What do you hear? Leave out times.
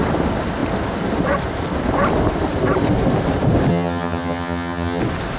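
A tour bus's engine running as it pulls up.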